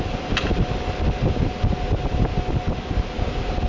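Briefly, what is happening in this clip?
Electric fan running steadily, with a few short metallic clicks of a wrench working the chain adjuster lock nut at the motorcycle's rear axle.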